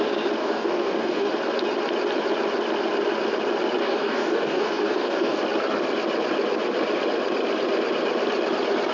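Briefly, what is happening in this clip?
Small FA.MT.047 model Stirling engine with a glass piston, running steadily on its alcohol burner: a fast, even beat from the piston and crank linkage.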